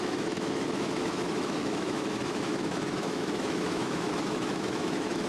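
A giant wooden noria waterwheel turning: a steady drone, from the wooden wheel on its axle, under the continuous rush of water spilling from it.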